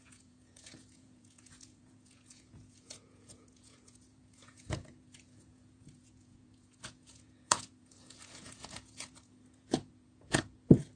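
Blue slime, softened with baby lotion, being stretched and pressed by hand on a tabletop: quiet sticky crackling with scattered sharp pops and clicks, coming closer together and louder in the last two seconds.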